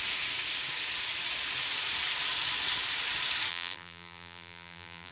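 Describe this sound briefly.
Hot oil sizzling loudly in a non-stick frying pan as a wet paste of chilli, ginger and tomato is poured over frying potatoes.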